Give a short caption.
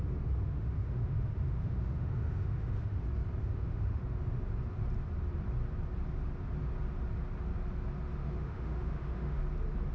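Cabin noise of a Siemens S70 streetcar running on its track: a steady low rumble.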